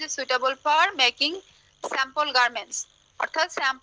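A person speaking continuously in a lecture over an online video call, with two short pauses and a faint steady high-pitched whine behind the voice.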